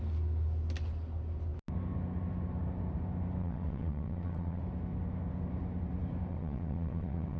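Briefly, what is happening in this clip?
Running noise inside a Northern Class 170 Turbostar diesel multiple unit on the move: a deep, steady rumble with a few clicks.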